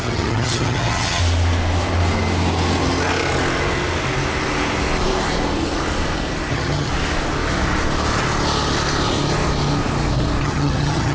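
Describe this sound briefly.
Street traffic: motor scooter and car engines running and passing close by.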